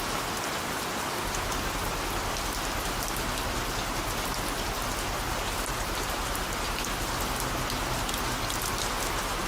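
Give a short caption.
Steady, soft rain: an even hiss sprinkled with many light drop ticks.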